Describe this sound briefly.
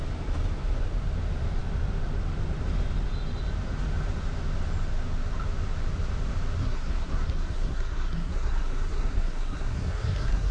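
Inside a moving city bus: steady low engine and road rumble.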